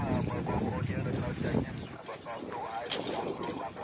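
Bystanders' voices talking and calling out, over a low rumble that fades out about halfway through.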